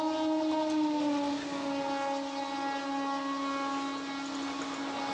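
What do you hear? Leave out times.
A WAP-4 electric locomotive's horn sounds in long blasts as an express passes at speed.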